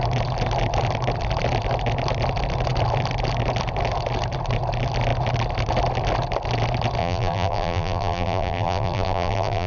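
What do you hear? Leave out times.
Steady rush of wind over a handlebar-mounted camera's microphone, mixed with the continuous rumble and rattle of road-bike tyres rolling over cobblestones.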